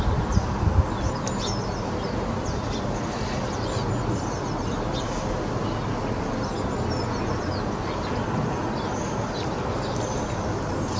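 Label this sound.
bird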